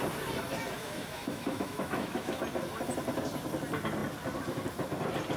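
A DR class 52 steam locomotive turning on a turntable: steam hissing from the engine, with irregular clicks and clatter from the moving turntable and rails.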